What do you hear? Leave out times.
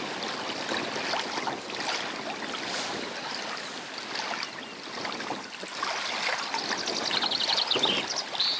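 Lakeside ambience.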